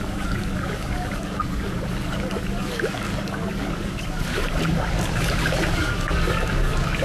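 Water swishing and dripping around a kayak as it is paddled, with a few small splashes or knocks, over a low steady hum.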